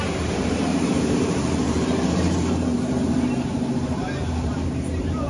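A vehicle engine idling with a steady low hum, with people talking faintly in the background.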